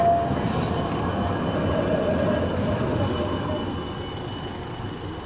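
Siemens Avanto tram-train running past on a curved track, its wheels squealing with a steady high tone that stops about half a second in, with a short weaker squeal around two seconds. The rolling rumble then fades as the tram moves away.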